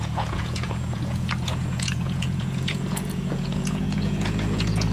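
A person eating: chewing with scattered small clicks and crunches, over a steady low hum that grows a little louder near the end.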